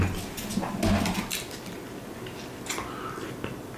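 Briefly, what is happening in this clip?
Close-miked eating sounds.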